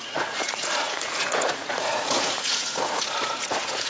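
Footsteps of a hiker climbing a dry, leaf-strewn dirt trail: irregular crunching and scuffing steps.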